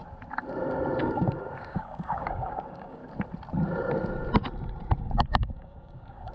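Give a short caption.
Muffled underwater sound through a GoPro HERO6's waterproof housing: water moving against the case with a steady hum and uneven low rumbles, and a few sharp knocks.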